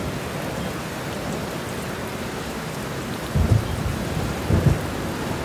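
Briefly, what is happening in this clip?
Steady rain falling.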